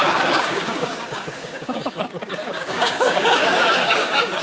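Studio audience laughing, the laughter fading away.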